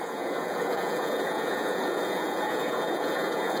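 Steady hum and rushing hiss of a fish room's running air pumps and filters, with a faint constant tone.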